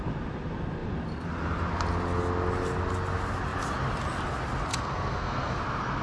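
Steady low rumble of road traffic, with a passing vehicle's hum standing out for a couple of seconds near the start. Two faint clicks are also heard.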